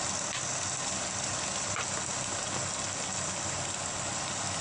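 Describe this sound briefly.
Partly frozen pork chunks frying in oil in a nonstick pan: a steady sizzle, with a few sharp clicks and knocks as more pieces drop into the pan.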